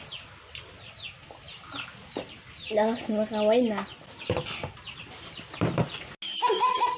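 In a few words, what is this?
baby laughter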